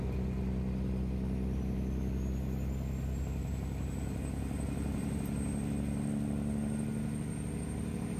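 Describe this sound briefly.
Semi truck diesel engine pulling hard up through the gears, heard from inside the cab. A high whine climbs as the revs build and drops away at each upshift.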